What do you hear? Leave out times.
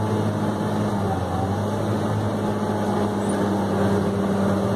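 New Holland RG140B motor grader's diesel engine running steadily under load, heard from inside the cab, while the blade works through the earth. A fainter whine rides over the engine and shifts in pitch now and then.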